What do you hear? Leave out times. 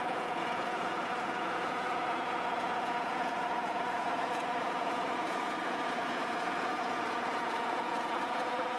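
Small petrol engine of a walk-behind Eliet turf machine running at a steady speed as it is pushed across grass, one even note with no change in pace.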